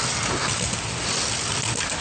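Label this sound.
skateboard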